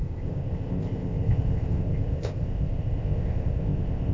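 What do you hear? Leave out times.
Inside a moving car: steady engine and road rumble.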